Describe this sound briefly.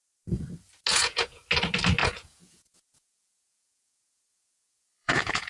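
Small hard plastic doll shoes and their plastic packaging being handled.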